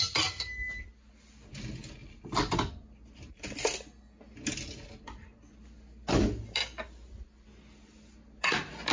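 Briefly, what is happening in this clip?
Kitchenware being handled at the stove.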